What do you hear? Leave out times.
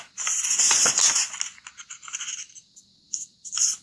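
Kami origami paper rustling and crackling as fingers fold its corners to the centre and press the creases flat.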